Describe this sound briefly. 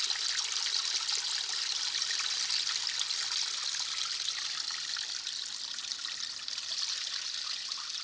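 Small, shallow rocky stream trickling and splashing steadily over stones and around bare feet and a hand held in the current.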